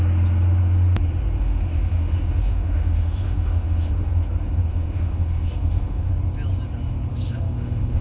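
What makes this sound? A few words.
vehicle interior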